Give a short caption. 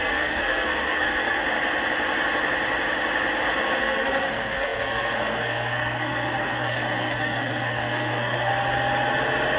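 Diesel engine sound of a Class 55 Deltic playing from a sound-fitted OO gauge model locomotive as it runs on the track, a steady engine note that slowly rises and falls.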